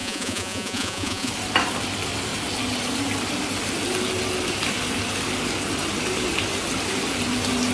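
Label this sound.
frying food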